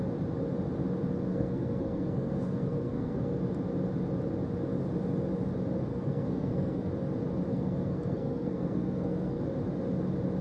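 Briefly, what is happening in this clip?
Embraer 190's twin GE CF34-10E turbofan engines at ground idle, heard inside the passenger cabin as a steady hum with a few constant tones while the jet stands holding for take-off.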